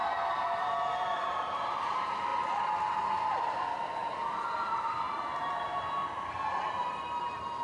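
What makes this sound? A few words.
crowd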